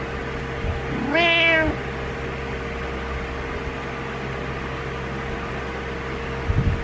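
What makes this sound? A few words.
cat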